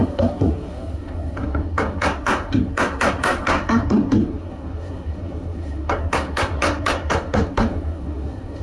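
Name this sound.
hammer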